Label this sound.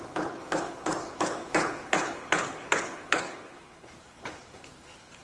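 knocking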